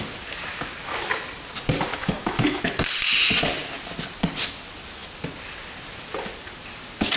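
A small puppy's paws tapping and scuffing on a cardboard box and foam floor mats while it takes treats from a hand. About two and a half seconds in comes a sharp double click, like a training clicker pressed and released, marking a behaviour for reward.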